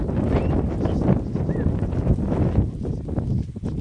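A large herd of goats moving over dry dirt: many hooves stepping and scuffling at once, with wind rumbling on the microphone.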